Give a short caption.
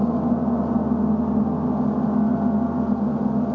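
Portable gong played continuously, giving a sustained wash of many overlapping ringing tones over a deep steady hum, even in loudness with no single strike standing out.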